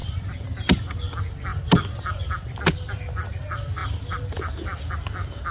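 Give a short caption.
A small axe striking a felled palm trunk.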